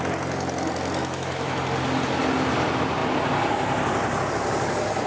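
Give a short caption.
Vintage tractor engines running as the tractors drive past one after another.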